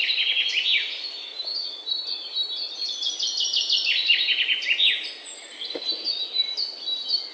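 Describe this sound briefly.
Birds chirping.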